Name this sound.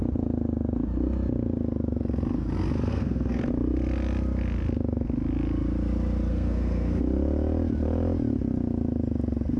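ATV engine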